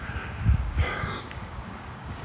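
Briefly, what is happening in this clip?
Heavy breathing of a person walking, close to the microphone.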